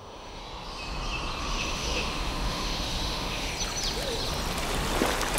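Outdoor forest ambience fading in, steadily growing louder: a soft hiss of background noise with many small birds chirping.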